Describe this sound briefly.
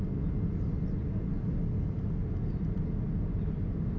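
Steady low rumble of cabin noise inside a Boeing 787-9 Dreamliner with its engines running.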